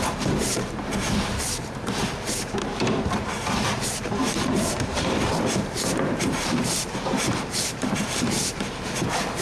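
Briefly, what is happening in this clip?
Sheathed electrical cable being pulled by gloved hands through a hole in wooden wall framing: irregular rubbing and scraping, with scattered clicks and knocks.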